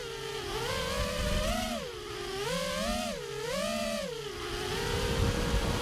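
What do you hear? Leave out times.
FPV racing quadcopter's four Lumenier RX2206 2350Kv brushless motors spinning 5-inch triblade props, heard from the onboard camera: a loud whine that rises and falls in pitch with the throttle.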